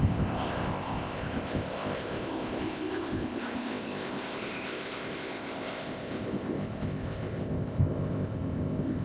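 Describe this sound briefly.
Airbus A330-200's twin turbofan engines at take-off thrust as the jet climbs out directly overhead.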